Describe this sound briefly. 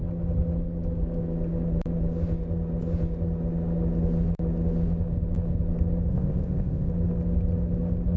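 Snowmobile engine heard from on board a moving sled, over the rumble of the machine running along the trail.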